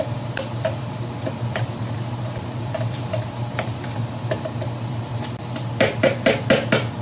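A utensil stirring food in a mixing bowl, with light scattered clicks against the bowl, then about six sharp taps in quick succession around six seconds in, over a low steady hum.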